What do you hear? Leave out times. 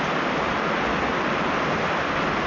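The Illinois River rushing, a steady, even wash of water noise with no breaks or changes.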